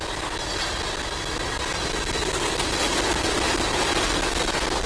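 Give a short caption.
A freight train of coal hopper cars rolling past close by, its wheels running on the rails in a loud, steady noise.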